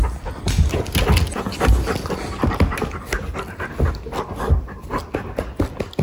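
Golden retriever panting hard while it noses under an ottoman after a ball, with repeated dull thumps and knocks as it bumps and paws against the furniture and floor.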